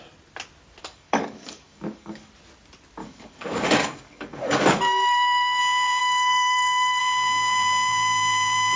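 A few scattered knocks and clatters, then a work-site siren sounds one loud steady note with several overtones for about four seconds. Near the end its pitch starts sliding steadily down as it winds down.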